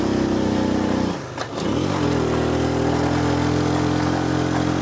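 A vehicle engine running steadily while under way. About one and a half seconds in, the sound dips briefly, then the engine settles to a steady note at a different pitch.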